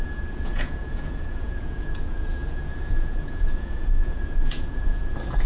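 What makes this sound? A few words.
bong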